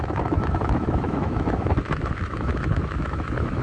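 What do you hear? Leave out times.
Wind rushing over the microphone, with road and engine noise from a motorcycle in motion.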